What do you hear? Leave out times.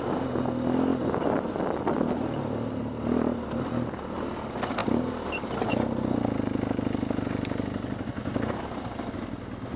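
BMW R 1200 GS Adventure's flat-twin boxer engine under way on a gravel track, its revs repeatedly rising and falling as the rider works the throttle, with loose stones clattering under the tyres.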